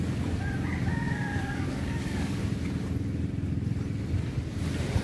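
A rooster crows once, about a second in, over a steady low rumble of wind and surf.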